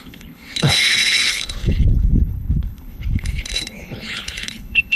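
A sudden splash on the water surface about half a second in, with a short falling bloop, as when a topwater popper is chugged or struck, followed by scuffs and rustling of tackle handling. Three short high pips come near the end.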